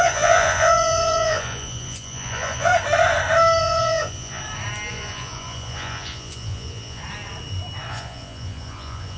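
A rooster crowing twice, each crow ending in a long held note, followed by several fainter, shorter calls. A few light clicks sound in between.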